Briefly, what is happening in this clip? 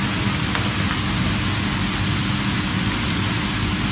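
Hot oil sizzling steadily in a pan as plain pappadoms are deep-fried, with a few faint pops. A steady low hum runs underneath.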